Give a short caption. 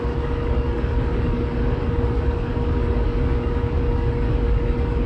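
A ship's engines and machinery droning steadily while underway, with a constant mid-pitched hum over a heavy low rumble.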